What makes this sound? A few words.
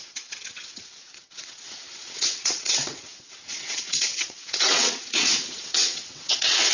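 packing tape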